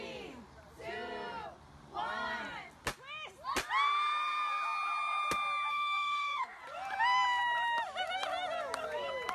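Voices shout in unison about once a second, then two sharp pops from handheld gender-reveal powder cannons sound about three and three and a half seconds in. A long, high, held scream follows, then excited shrieks and cheering.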